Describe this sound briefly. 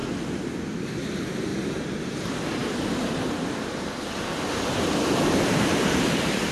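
Sea waves breaking and washing up a sandy beach, a steady rush of surf that swells and fades as each wave comes in.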